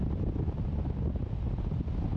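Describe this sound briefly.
Harley-Davidson Sportster S motorcycle engine running steadily at riding speed, with wind rushing over the microphone.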